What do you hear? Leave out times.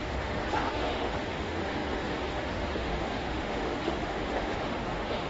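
Water running in a stream, a steady trickling wash with a few faint knocks.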